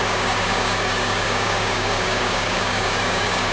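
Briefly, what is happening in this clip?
Car engine idling steadily, heard from inside the car as an even low hum under a hiss, with no change in speed.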